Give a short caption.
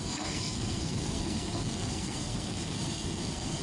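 Meat steaks sizzling on the grate of a small portable charcoal grill, with a few sharp clicks of metal tongs against the grate as the pieces are moved.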